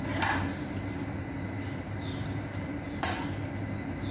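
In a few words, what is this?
spoon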